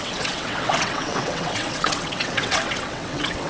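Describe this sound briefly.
Water sloshing and lapping around a rowed boat.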